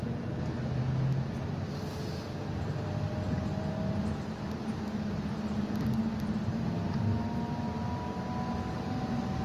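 Shuttle bus running, heard inside the cabin: steady engine and road rumble, with thin whines that slowly rise in pitch.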